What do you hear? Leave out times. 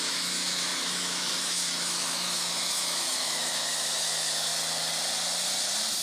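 Turbocharged diesel engine of a John Deere pulling tractor running flat out under full load as it drags the weight-transfer sled.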